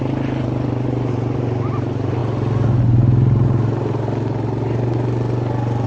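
ATV (four-wheeler) engine running steadily under way, swelling louder for about a second around two and a half seconds in before settling back.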